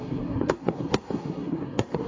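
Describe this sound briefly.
Pyro Junkie 24 Karat Gold consumer firework cake firing shot after shot.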